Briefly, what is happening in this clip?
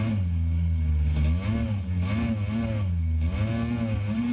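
Off-road buggy engine running under load.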